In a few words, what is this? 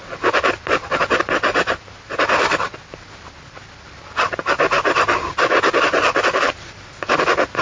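pencil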